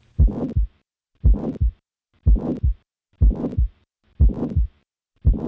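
Heart sounds with a harsh, uniform holosystolic murmur, about one beat a second: each beat is a low first sound, rough noise through the whole of systole, then the second sound. The lecturer takes it for a post-infarct ventricular septal rupture or acute mitral regurgitation from papillary muscle rupture.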